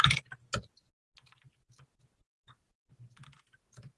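Typing on a computer keyboard: a quick, louder cluster of keystrokes at the start, then a few faint, scattered key taps.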